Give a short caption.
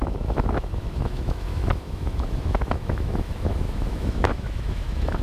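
Wind buffeting a camera microphone on a moving motorcycle: a heavy, uneven low rumble with gusty flutters, over the bike's running noise.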